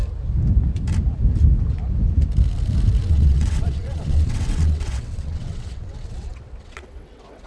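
Low, gusty rumble of wind buffeting the microphone, swelling about half a second in and dying away near the end, with indistinct voices underneath.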